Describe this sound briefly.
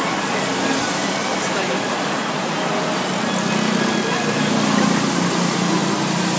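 City street ambience.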